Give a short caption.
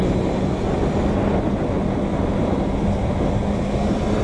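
Suzuki Bandit 600 N's inline-four engine under way.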